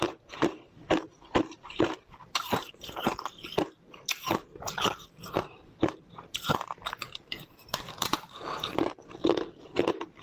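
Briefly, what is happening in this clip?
Thin clear ice being bitten and chewed close to the microphone.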